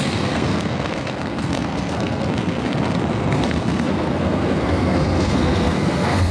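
Fireworks display: a steady heavy rumble thick with small crackling pops, with a deeper rumble building in the last couple of seconds.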